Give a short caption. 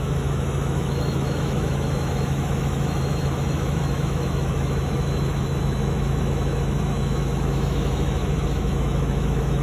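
Helicopter engine and rotor noise heard from inside the cabin in flight: a loud, steady low drone.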